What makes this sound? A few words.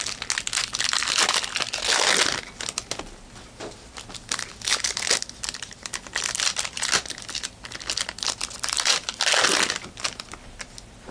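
card wrappers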